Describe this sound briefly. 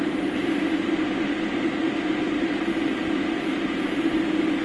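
Push-pull passenger train of double-deck coaches rolling slowly past, a steady rumble of wheels on rails.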